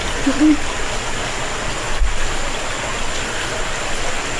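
Creek water running over and between rocks, a steady rushing, with a low thump about one and a half seconds in.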